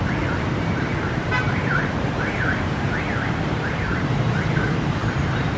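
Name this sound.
siren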